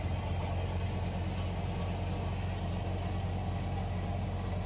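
Tractor-driven multicrop thresher threshing wheat: a steady, unchanging low engine drone with the thresher's running hum.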